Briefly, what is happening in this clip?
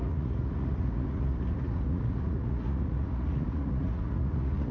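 Diesel railcar running, heard from on board: a steady low engine drone with rail noise.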